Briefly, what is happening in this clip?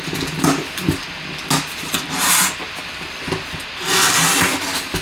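Cardboard shipping box being handled and opened by hand.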